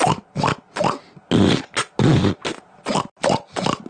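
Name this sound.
human voice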